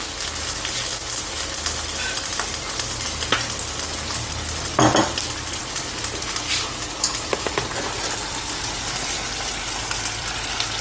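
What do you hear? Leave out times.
Cream stew ingredients sizzling in a frying pan on a gas burner, a steady crackle, with a few knocks of the pan or utensil.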